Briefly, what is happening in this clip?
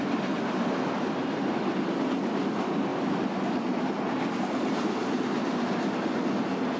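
Freight train of autorack cars passing close by: a steady, loud rumble of steel wheels rolling over the rails.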